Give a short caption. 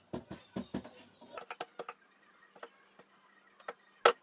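Scattered light clicks and taps of small objects being handled.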